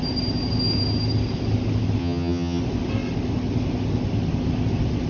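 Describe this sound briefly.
Steady low rumble of road traffic and idling engines, with a faint hum throughout.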